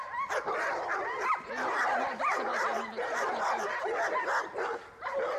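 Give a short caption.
German Shepherd dogs barking and yelping in rapid, overlapping barks, with hardly a break, as they are worked up by a helper in protection training.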